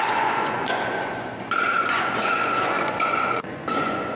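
Pickleball paddles striking a plastic ball during a rally: a series of sharp pops, spaced roughly half a second to a second and a half apart.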